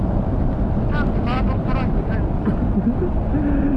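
Steady low wind rush and road rumble of a motorcycle at expressway speed, heard on the bike's own microphone, with a voice talking briefly over it partway through.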